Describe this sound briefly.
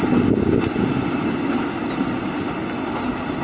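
A freight train hauled by a diesel locomotive passes close by: a loud rumble of engine and wagons on the rails.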